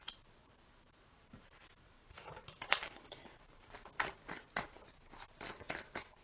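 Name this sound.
playing cards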